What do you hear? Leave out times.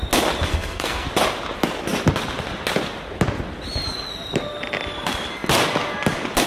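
Fireworks going off: a dense run of sharp bangs and crackles.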